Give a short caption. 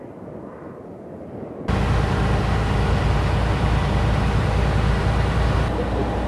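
Heavy truck on the move: a steady engine drone under tyre and road noise.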